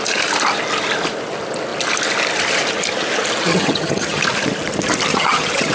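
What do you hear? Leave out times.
Sea water lapping and trickling among the concrete tetrapods of a breakwater, with scattered light clicks and knocks.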